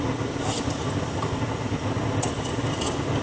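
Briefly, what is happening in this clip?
Steady low hum inside a car's cabin, with a few short, faint scrapes and clicks scattered through it.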